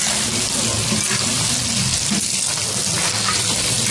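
Cubed pork and ground beef sizzling as they fry and brown in a discada's steel plow disc, with a spatula scraping through the meat about once a second.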